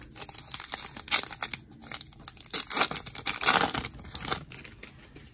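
Foil wrapper of a trading-card pack being torn open and crinkled by hand, in a run of irregular rips and crackles.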